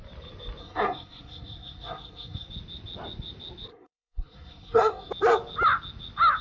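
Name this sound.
dog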